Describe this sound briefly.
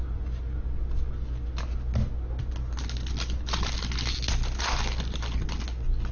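Foil trading-card pack wrapper torn open and crinkled.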